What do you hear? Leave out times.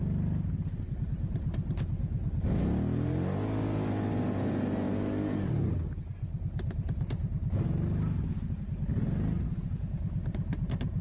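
ATV engine pulling through mud, revving up and down again and again as the throttle is worked, with scattered sharp knocks in the later part.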